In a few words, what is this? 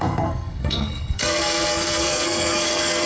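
angle grinder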